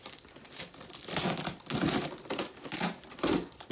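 Packing tape on a cardboard shipping box being picked at and ripped, in a run of short scratchy rips about every half second, starting about a second in; the tape is hard to get off.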